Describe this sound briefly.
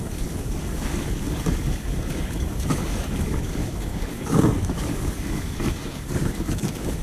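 Wind buffeting the phone's microphone over the steady rumble of a husky-drawn dog sled running over snow.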